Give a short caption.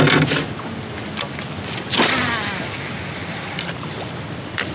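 A cast with a Daiwa Zillion SV TW baitcasting reel: a few clicks as the rod is handled.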